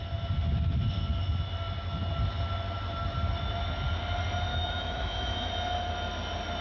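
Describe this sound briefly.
Indian Railways WDG-4 diesel locomotive (EMD two-stroke V16) passing with a container train: a steady high whine over a low pulsing engine throb, louder as it comes alongside.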